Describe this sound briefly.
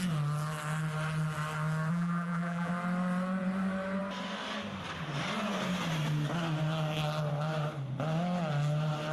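Rally car engine running loud at high revs.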